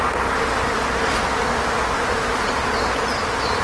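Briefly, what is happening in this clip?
Honey bees buzzing steadily over an open hive during an inspection, with a few light clicks of the hive tool against the wooden frames.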